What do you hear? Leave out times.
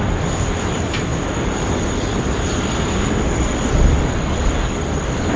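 Jet airliners on landing approach passing close by.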